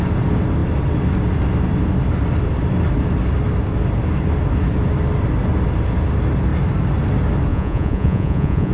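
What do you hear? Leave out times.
Commuter train running along the track, heard from inside the carriage: a steady low rumble of wheels and running gear with a faint steady hum over it.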